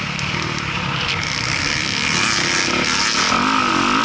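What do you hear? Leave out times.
Dirt bike engine, heard on board, revving up and down over and over as the rider works the throttle around a motocross track.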